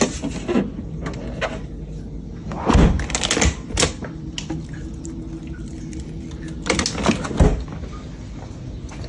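Refrigerator doors being opened and shut on an LG InstaView fridge: a few clicks and knocks. The loudest is a sharp thump about three seconds in, with another near the end.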